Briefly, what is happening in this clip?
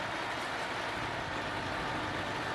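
Diesel engine of a small crawler bulldozer working under load as it pushes a dump truck stuck in deep mud.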